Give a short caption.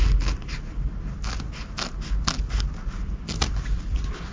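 Scissors cutting through lining fabric.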